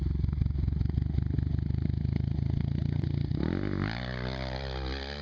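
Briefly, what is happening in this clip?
Suzuki QuadSport Z400 ATV's single-cylinder four-stroke engine pulling up a steep dirt hillclimb.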